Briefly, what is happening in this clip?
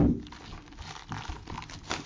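Cellophane shrink-wrap being torn and crinkled off a cardboard hobby box of baseball cards.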